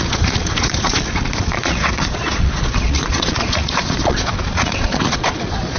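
Horse walking on soft sand, its hooves giving faint, irregular scuffs and clicks.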